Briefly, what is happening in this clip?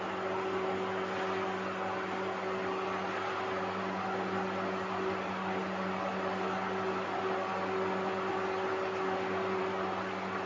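Steady electrical hum and buzz of a BSS-040 bandsaw blade butt welder as its transformer passes current through the clamped blade, heating and annealing the fresh weld.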